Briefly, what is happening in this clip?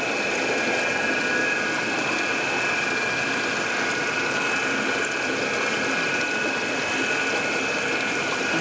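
Steady mechanical whirring with a crackly texture and a few constant high whining tones, heard through water.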